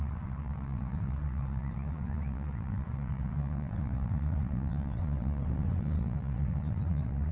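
Steady low outdoor rumble, with a few faint, short bird chirps scattered over it.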